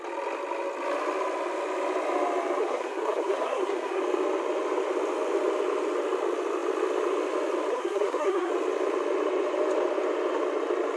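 JCB 3DX backhoe loader's diesel engine running steadily under load as the front loader bucket works through loose soil, growing louder about a second in. A single sharp knock sounds near the end.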